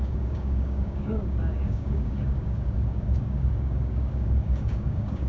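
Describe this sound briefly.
Volvo city bus heard from inside at the front.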